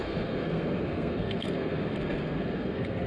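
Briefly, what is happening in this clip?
Wind buffeting the camera's microphone: a steady rumbling noise.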